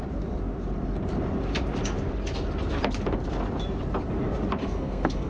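Steady low rumble of wind and boat noise on an open deck at sea, with scattered sharp clicks and ticks.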